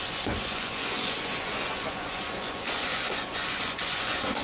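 Cloth rag rubbing Danish oil into a teak radio case panel, a steady scrubbing hiss, with a knock about half a second in and a couple of fainter taps later.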